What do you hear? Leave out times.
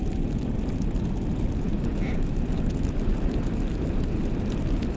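Wind rushing over an action camera's microphone as a tandem paraglider flies: a loud, steady low rumble of airflow.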